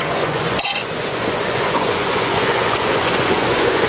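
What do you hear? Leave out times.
Steady, loud rushing noise of falling or running water.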